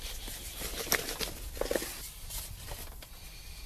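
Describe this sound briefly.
Baking soda shaken out of a cardboard box, pattering and crackling onto a golf cart's battery tray, with fizzing where it neutralises spilled battery acid.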